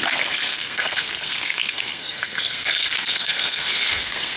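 Small splashes and trickling of river water as a brown trout is let go by hand back into the pool.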